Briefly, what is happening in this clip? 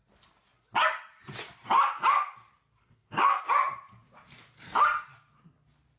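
West Highland Terrier play barking.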